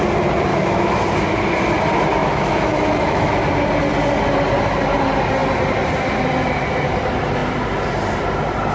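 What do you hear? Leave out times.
An Alstom Metropolis C830C metro train running between stations, heard from inside the car.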